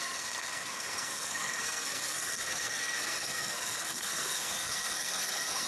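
Several electric RC scale off-road trucks driving along a dirt track: a steady whine of small motors and gears over the crunch of tyres, with footsteps of people walking alongside.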